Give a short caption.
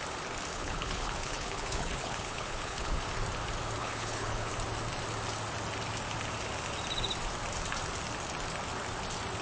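Steady rain falling on trees and grass.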